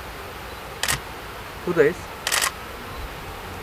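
Camera shutters clicking: a single click about a second in, a quick double click midway, and another near the end.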